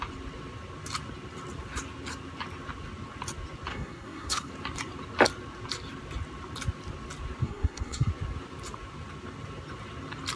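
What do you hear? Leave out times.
Close-miked chewing of a man eating rice and meat by hand, with wet mouth sounds and many small clicks.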